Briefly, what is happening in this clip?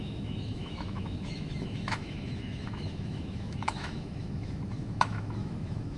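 Short, sharp bird chirps, about six spread out, over faint outdoor background noise with a thin steady high tone.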